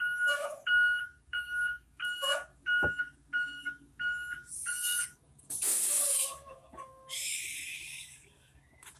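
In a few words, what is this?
bus beeper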